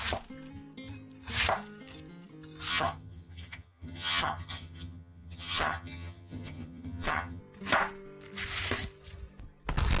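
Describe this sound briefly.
Kitchen knife chopping through watermelon flesh and rind onto a wooden cutting board.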